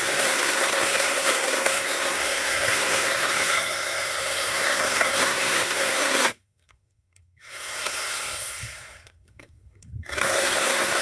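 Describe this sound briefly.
Worx WG324E 20 V cordless pruning chainsaw running, its electric motor and chain cutting into a tree stump.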